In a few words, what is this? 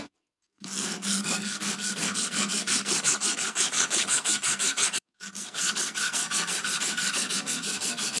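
sandpaper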